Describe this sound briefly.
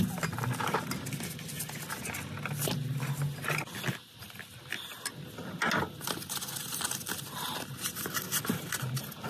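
Hand tools clicking and clinking against metal as the water pump bolts are tightened, in irregular sharp clicks and knocks.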